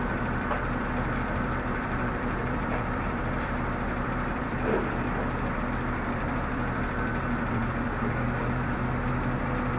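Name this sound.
mining machinery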